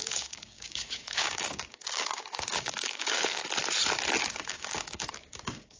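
Foil wrapper of a Pokémon trading-card booster pack being torn open and crinkled by hand, a dense run of crackling that thins out near the end.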